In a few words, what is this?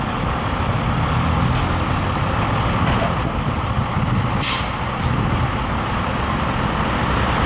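truck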